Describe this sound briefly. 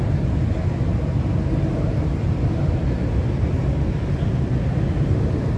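Steady low droning room noise from air conditioning and wall-mounted fans running in a large hall.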